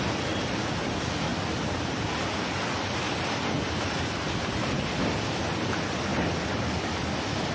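Steady rush of wind on the microphone and sea surf churning below, with a low rumble underneath, heard from a train window over open water.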